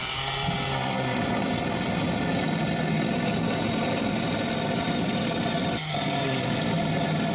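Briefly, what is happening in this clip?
Light clicks and scratches while the tile is marked out with a pen.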